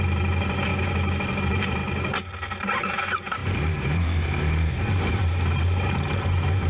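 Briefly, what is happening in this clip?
Racing quad's engine running hard off-road, its revs rising and falling with the throttle.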